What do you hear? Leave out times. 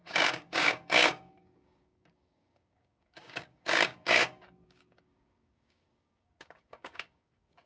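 Hammer blows on a steel steering knuckle, driving it home onto its kingpin bearings.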